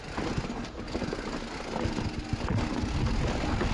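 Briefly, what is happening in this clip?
Mountain bike riding over a rough trail: the bike clatters and knocks over stones while wind rushes over the microphone.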